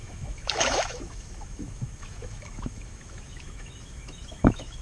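A hooked bass being landed at the side of a boat: a brief splash about a second in, over steady low wind and water noise, then one sharp knock against the boat near the end.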